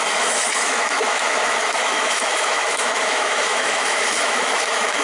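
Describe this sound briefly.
Steady rushing of stream water, with a few sharp crackles from a wood fire scattered through it.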